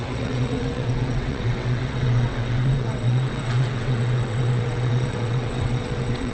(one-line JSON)
{"title": "Yangmei Station - walking in the station", "date": "2017-01-18 12:10:00", "description": "From the station platform, Through the hall, Go to the square outside the station", "latitude": "24.91", "longitude": "121.15", "altitude": "155", "timezone": "Asia/Taipei"}